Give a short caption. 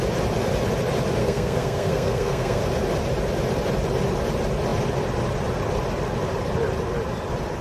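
A 2012 Audi A5's engine pulling at mid revs, heard inside the cabin over steady road and wind noise as the car laps a racetrack.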